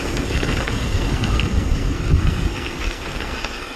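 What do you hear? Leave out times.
Mountain bike rolling along a dirt trail.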